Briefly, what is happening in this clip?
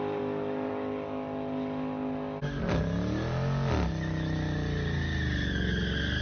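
An American muscle car doing a long burnout: the engine is held at high, steady revs while the rear tyres spin and screech.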